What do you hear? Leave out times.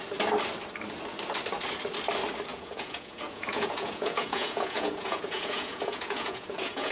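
Brunswick pinsetter running while its turret refills: wooden bowling pins clatter and knock against the metal turret and chutes as they come in one after another, over the rattle of the machine.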